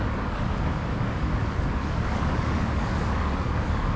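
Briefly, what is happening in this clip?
City street ambience: a steady wash of road traffic noise with a low rumble of passing vehicles.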